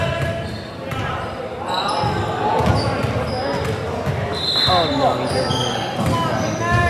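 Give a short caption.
Indoor basketball game: voices calling out across the gym and a basketball bouncing on the hardwood court, echoing in the large hall.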